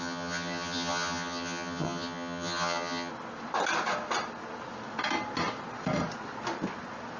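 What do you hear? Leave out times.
Dishes and cutlery clattering in a kitchen.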